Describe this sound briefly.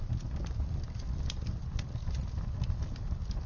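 Wood fire burning in a fireplace.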